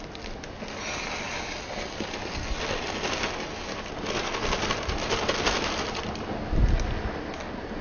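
Plastic bag of shredded hash brown potatoes crinkling while the shreds pour out into a slow cooker's crock, a dense crackle that is thickest about four and a half to five and a half seconds in. A dull thump about six and a half seconds in is the loudest sound.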